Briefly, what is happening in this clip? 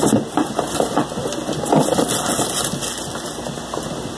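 Rummaging through small parts and plastic packaging on a workbench: scattered rustles and light clicks.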